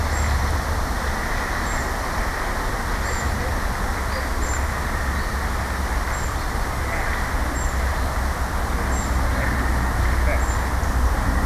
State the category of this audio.
Soundscapes > Nature